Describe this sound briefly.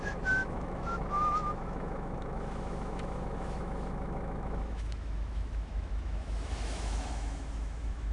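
Steady low rumble of street traffic heard from inside a parked car.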